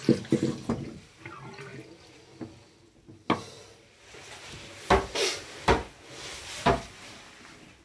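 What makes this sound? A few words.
sink sprayer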